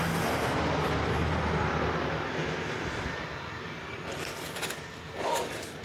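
A steady background hiss that slowly fades, then a few light clicks and a brief rustle of torn cardboard packaging being handled near the end.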